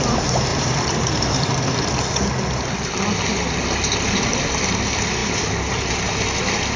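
Tour boat's engine droning steadily, with water rushing along the hull.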